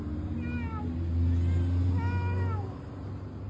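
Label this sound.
cat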